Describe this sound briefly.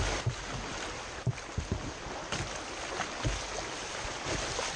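Whitewater rushing and churning around a kayak running a rapid, a steady wash of noise with irregular sharp knocks of water slapping the hull or paddle strokes.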